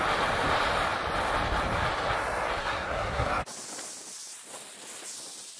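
Handheld gas torch burning with a loud, steady hiss as its flame scorches stained wood. It cuts off abruptly about three and a half seconds in, leaving only a much fainter hiss.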